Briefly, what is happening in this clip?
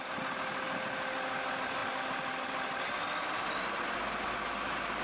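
Diesel engine of a 2002 Volvo 730 VHP motor grader idling steadily.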